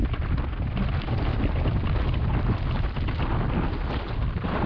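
Wind rumbling on the microphone while a mountain bike is ridden fast over a dirt trail, with a steady run of quick rattling knocks from the bike over the rough ground.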